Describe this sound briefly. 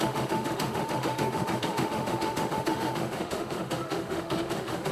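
CNY E900 computerized embroidery machine stitching, a fast, even run of needle strokes.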